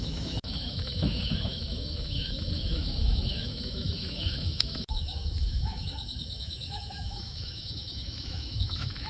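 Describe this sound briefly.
Night insects chirping in rapid, repeated trills over a low rumble.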